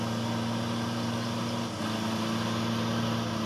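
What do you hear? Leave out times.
Diesel engine of a loaded truck bogged in mud, running hard at a steady pitch.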